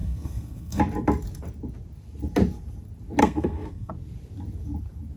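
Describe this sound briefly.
Adjustable wrench clinking and knocking against a bearing puller's forcing screw as it is turned to draw the worn wheel bearing out of an electric scooter hub motor.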